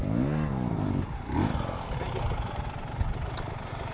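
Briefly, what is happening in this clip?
Dirt bike engines running on a rocky hill climb.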